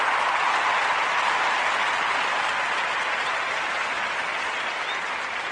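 Applause from a crowd, a dense steady clapping that slowly fades away.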